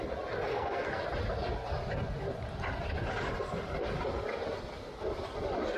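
Wicker sledge on wooden runners sliding down a steep asphalt street: a steady, low scraping noise with scattered small knocks and rattles.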